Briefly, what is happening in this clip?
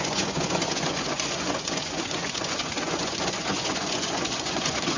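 Hail mixed with heavy rain pelting a vehicle: a dense, steady clatter of countless small hits on the roof and glass, with a low steady hum underneath.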